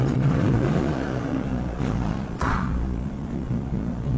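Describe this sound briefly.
Carton and cooler-door handling at a supermarket dairy case: a few sharp clicks.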